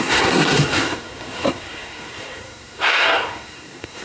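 Packaging rustling as a vacuum cleaner is handled out of its wrapping, with a click a little over a second later. About three seconds in there is a short breathy exhale.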